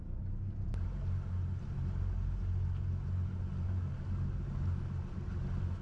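Twin outboard motors of an aluminium cabin boat running under way at a steady speed, a low even drone. A single short click about half a second in.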